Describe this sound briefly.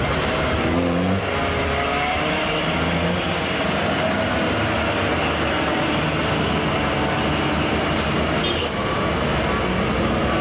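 Heavy diesel trucks running under load up a steep hairpin.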